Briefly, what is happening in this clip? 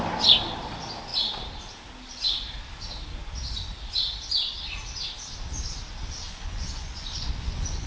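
A vehicle passing by.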